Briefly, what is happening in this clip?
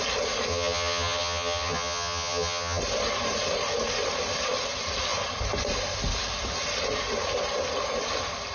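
Diced onion and ginger garlic paste sizzling steadily in hot oil in a pot.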